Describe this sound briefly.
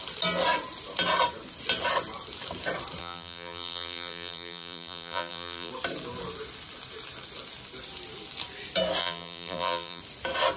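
Corned beef with onion and bell pepper sizzling in a frying pan.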